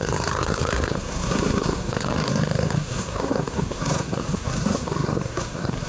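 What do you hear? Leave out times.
A cat purring faintly and steadily.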